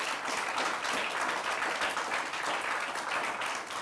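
Audience applauding: many hands clapping at once, steady and loud throughout.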